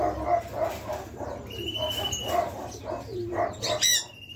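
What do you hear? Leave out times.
Caged conures giving harsh, piercing screeches again and again, mixed with other birds' calls.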